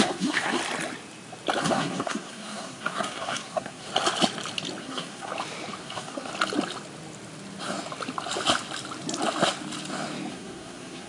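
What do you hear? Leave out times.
A dog moving through shallow pond water, making faint, irregular splashing and sloshing.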